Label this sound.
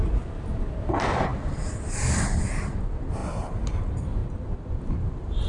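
handling noise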